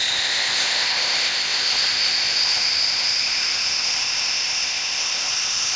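Whine of a 1:8 RC car's brushless three-phase electric motor and drivetrain driving the rear wheels against a heavy steel dyno roller, the pitch climbing slowly and steadily as the roller is spun up.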